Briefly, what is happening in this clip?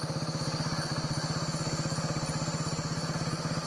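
Motorcycle engine running steadily at an even cruising speed as the bike is ridden, a constant drone with rapid even firing pulses.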